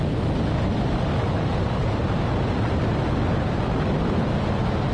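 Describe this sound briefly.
Cessna A185F's engine and propeller running steadily in flight, mixed with heavy wind rush on a microphone mounted outside the aircraft in the slipstream.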